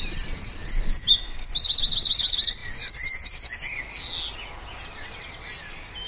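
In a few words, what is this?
birds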